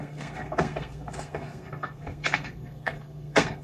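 Sliced vegetables being packed by hand into a glass jar: a string of light knocks and clicks against the glass, the loudest just before the end, over a steady low hum.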